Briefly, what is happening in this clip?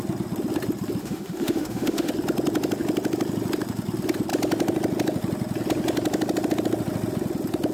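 Fiat 126p 650 cc air-cooled two-cylinder engine running steadily with its timing cover off and a worn, stretched timing chain turning.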